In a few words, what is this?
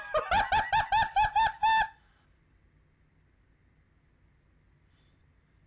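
laughter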